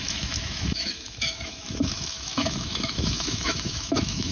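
Sliced onions sizzling in hot oil in a large metal pot while a metal spatula stirs them, scraping against the pot, with a few sharp knocks of the spatula on the pot about two and four seconds in.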